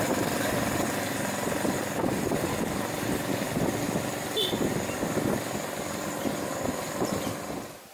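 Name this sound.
motorcycle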